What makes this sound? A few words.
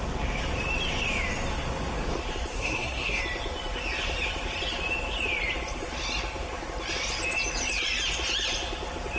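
bird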